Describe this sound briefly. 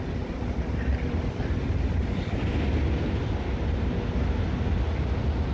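Street ambience at a tram stop: wind rumbling on the microphone over traffic noise.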